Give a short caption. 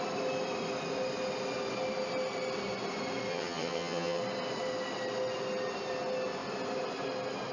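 ÖBB Class 1044 electric locomotive running, with a steady electrical hum and a high whine that falls slowly in pitch.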